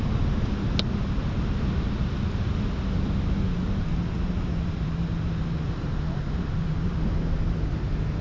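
Wind buffeting the microphone in a steady low rumble, with a steady low hum underneath and one short tick about half a second in.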